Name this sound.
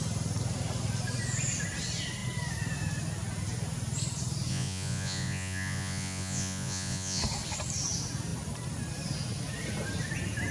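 engine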